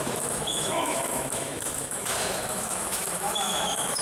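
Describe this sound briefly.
Celluloid-type table tennis ball clicking sharply off bats and the table in short rallies, a few separate strokes at a time, over the steady hum of many voices in a large hall.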